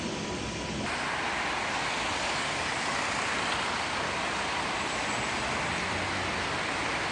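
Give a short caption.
Street traffic.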